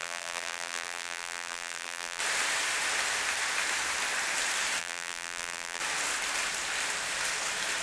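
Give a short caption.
Concert hall audience applauding.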